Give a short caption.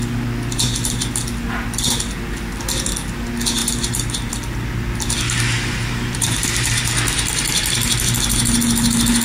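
Small alcohol-lamp Stirling engine.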